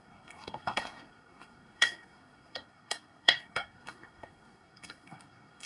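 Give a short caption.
A fork clicking and scraping on a plate as pelmeni are picked up one at a time, with wet chewing and smacking between the clicks.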